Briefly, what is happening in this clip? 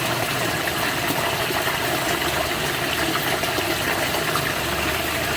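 Small garden-pond waterfall: water spilling steadily over a rock ledge and splashing into the pond below.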